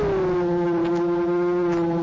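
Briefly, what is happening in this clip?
Brushless motors and 5-inch propellers of an FPV racing quadcopter (Cobra 2206 2100KV motors) whining loudly, the pitch swooping up and down again and again with throttle changes.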